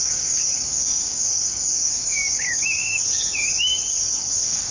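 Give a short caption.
Steady high insect chorus, like crickets, pulsing rapidly.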